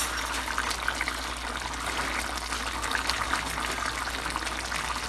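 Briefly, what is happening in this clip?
Chicken afritada stew simmering in a frying pan, its tomato sauce bubbling with a steady hiss and many small scattered pops.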